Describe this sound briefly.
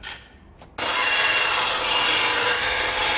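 Belt grinder grinding a forged padlock-damascus steel knife blade.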